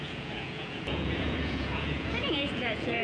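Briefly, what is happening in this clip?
Steady background noise.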